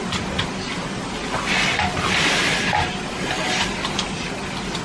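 LEGO bricks being handled and pressed together by hand: scattered small plastic clicks, with two sharper snaps about one and a half and two and a half seconds in and a brief rustle between them.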